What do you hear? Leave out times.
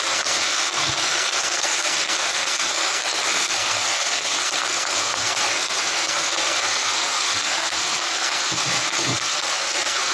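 Chopped vegetables sizzling in a frying pan with a little water: a steady, even hiss with a faint crackle.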